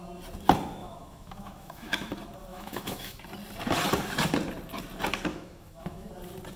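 A cardboard box being handled and the Tower of Tracks cat toy's hard plastic track rings lifted out of it. There is a sharp knock about half a second in, then cardboard rustling and scraping and plastic clatter, busiest around three and a half seconds in.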